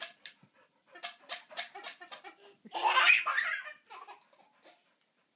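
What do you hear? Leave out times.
A toddler laughing hard in quick repeated bursts.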